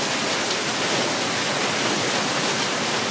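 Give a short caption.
Torrential rain pouring down, a dense steady hiss with drops splashing on a nearby railing.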